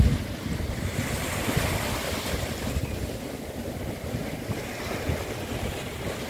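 Wind buffeting the microphone with a fluttering low rumble, over the steady wash of small waves breaking on the beach.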